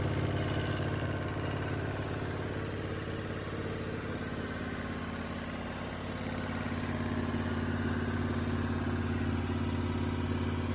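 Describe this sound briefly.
Kohler CV20S V-twin mower engine running, just brought back to life. Its speed holds steady for a while.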